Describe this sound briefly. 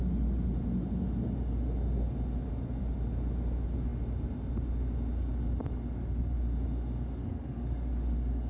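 SEPTA Route 101 trolley, a Kawasaki light rail car, heard from inside as it runs along the track.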